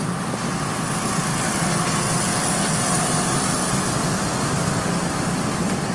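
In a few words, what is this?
vehicle engine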